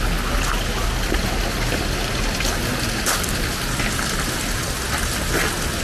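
Steady rushing of the Kibune River's flowing water, with a few faint clicks and one sharper click a little past halfway.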